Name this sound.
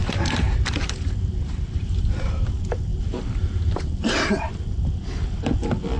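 footsteps on rocks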